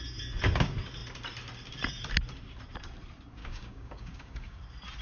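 Footsteps and handling noise as a camera is carried while walking: a few sharp knocks and dull thuds with some rubbing.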